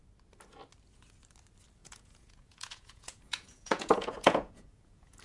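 Handling noise on a workbench: a hot glue gun and its cord being set down and tools moved about in a plastic storage box, with scattered light clicks and rustling and a louder clatter about three and a half seconds in.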